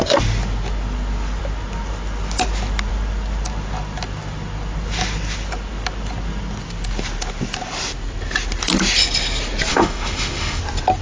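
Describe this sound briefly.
Irregular clinks, clicks and knocks of metal parts being handled: a removed clutch master cylinder being set down on a wooden block and taken apart by hand.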